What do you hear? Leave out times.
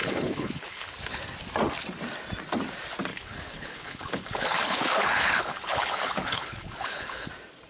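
Hooked black bass thrashing and splashing at the surface beside a small boat as it is played toward a landing net. Irregular sloshing is mixed with knocks and rustles of the net and gear being handled in the boat.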